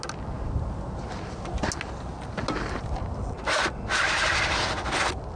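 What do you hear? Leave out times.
A few small clicks and knocks from handling a large-format camera.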